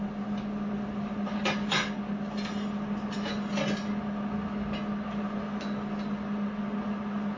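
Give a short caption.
Steel exhaust pipe being shifted and lined up on a concrete floor: scattered clanks and scrapes.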